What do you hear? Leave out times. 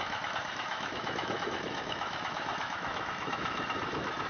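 Single-cylinder diesel engine of a two-wheel walking tractor running steadily with a fast, even chugging, under load as it drives a rotary tiller through wet paddy mud.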